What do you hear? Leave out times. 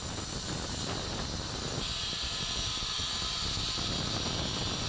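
Handheld electric stone cutter with a diamond blade grinding through stone slabs.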